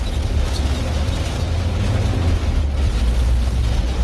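Steady road and engine rumble of a car on the move, very heavy in the low end.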